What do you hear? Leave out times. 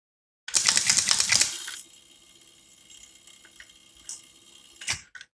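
Rotary telephone dial running back and pulsing an electromechanical relay counting decade.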